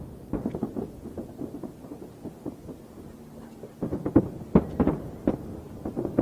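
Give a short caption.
Large aerial firework shells bursting in rapid succession.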